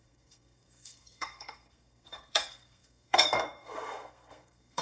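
Small glass prep bowls make about half a dozen sharp clinks and knocks against a stainless steel mixing bowl and the countertop as milk is poured in and the bowls are set down. The loudest clink comes about three and a half seconds in and rings briefly.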